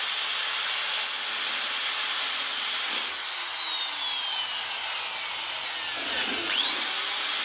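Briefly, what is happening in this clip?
Corded electric drill boring a pilot hole into a rusted, snapped-off steel hinge stud for a screw extractor.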